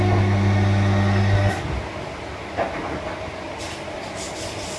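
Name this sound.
electric train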